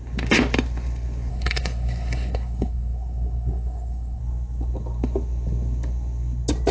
Sound effects > Objects / House appliances
COMPhono-Samsung Galaxy Smartphone Vinyl Record, Stop, Needle Up Nicholas Judy TDC
A vinyl record stops and needle up.
needle, Phone-recording, record, stop, up, vinyl